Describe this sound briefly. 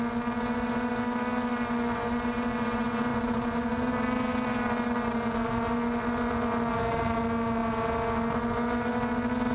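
MJX Bugs 3 brushless quadcopter's motors and propellers whining steadily, heard close up from a camera mounted on the drone. The pitch wavers up and down a few times as the throttle changes.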